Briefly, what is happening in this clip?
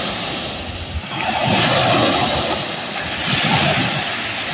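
Small lake waves breaking on a sandy beach, surf washing in three swells.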